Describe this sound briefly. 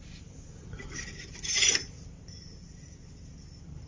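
Geiger–Müller counter tube on a tester, clicking irregularly as it registers counts.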